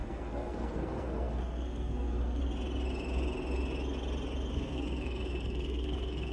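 TCM forklift engine running steadily with a constant low rumble. A high, steady whine sits over it and returns about two seconds in.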